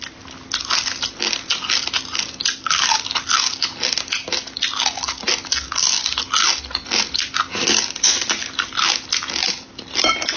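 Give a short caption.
Close-miked eating of shrimp: continuous crunching and chewing as the shells and meat are bitten, a dense run of quick crackles with only brief pauses. A faint steady hum runs underneath.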